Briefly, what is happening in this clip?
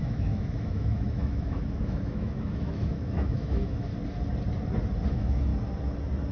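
Blackpool tram running along the track, heard from inside the car: a steady low rumble of wheels on rail with a faint steady hum and a few light clicks and knocks.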